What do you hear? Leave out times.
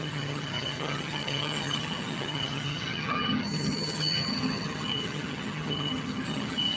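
Slow street traffic heard from a moving motorcycle: small engines of motorcycles, tricycles and cars running at low speed.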